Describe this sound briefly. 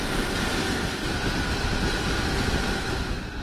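Honda Monkey motorcycle on the move: wind rushing over the microphone with the single-cylinder engine running underneath.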